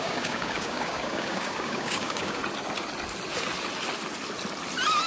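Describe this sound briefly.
Water streaming and trickling through gaps in a grass-and-bamboo barrier in a shallow canal, with an occasional splash from hands working in the water.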